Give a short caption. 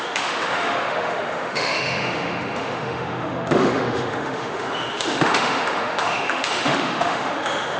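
Table tennis rally.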